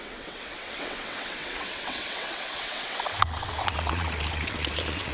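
Steady rush of a waterfall with spray. About three seconds in, a loud low rumble of wind and spray buffeting the microphone comes in as the kayak nears the falls, with scattered ticks of falling drops.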